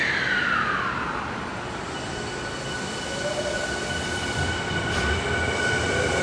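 Tokyu 5000-series electric train pulling out of an underground station. There is a falling electrical whine as it starts, then steady high whines and a motor tone that rises slowly as it gathers speed. A rumble of the cars grows louder toward the end.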